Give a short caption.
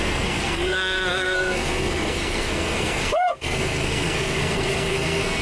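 Steady engine and road rumble inside a truck cab as it runs down a hill road.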